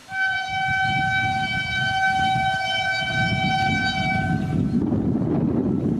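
WAP-7 electric locomotive sounding one long horn blast for about four and a half seconds as it approaches. After the horn stops, the rumble of the train running through grows louder.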